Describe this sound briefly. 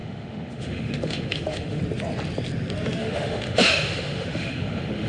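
Steady low outdoor background noise.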